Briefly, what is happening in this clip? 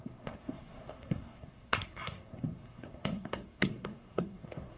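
Screwdriver and fingers working the terminals of a plastic wall socket front: scattered small clicks, taps and scrapes as the terminal screws are loosened and the copper wires pulled free.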